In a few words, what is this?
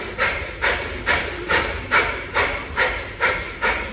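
breathing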